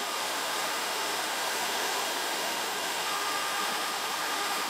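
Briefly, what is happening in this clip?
Steady engine-room background noise: an even hiss with a few faint, high, steady tones and no distinct events.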